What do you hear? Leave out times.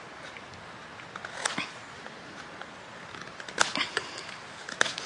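Mora 510 carbon-steel knife paring a small piece of wood by hand.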